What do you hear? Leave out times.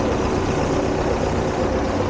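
Tractor diesel engine running steadily at a low, even pitch, close to the cab.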